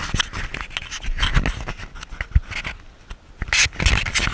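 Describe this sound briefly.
Rustling and scraping handling noise from a camera carried while walking a dirt trail: irregular scuffs and knocks at uneven intervals, with no steady rhythm.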